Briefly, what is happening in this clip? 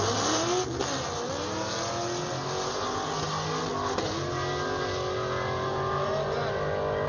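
Drag-racing launch of a pickup truck and a Camaro. The engines rumble deeply at the line.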